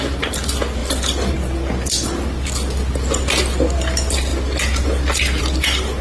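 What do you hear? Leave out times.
Chopsticks clicking and tapping against a ceramic bowl while picking up pieces of braised fish in sauce.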